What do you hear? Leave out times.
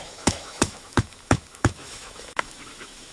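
Wooden stick stake being hammered into forest ground.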